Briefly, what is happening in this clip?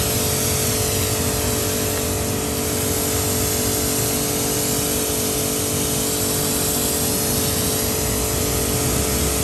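Pressure washer running.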